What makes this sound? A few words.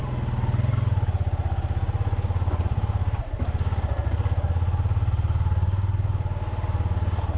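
motorcycle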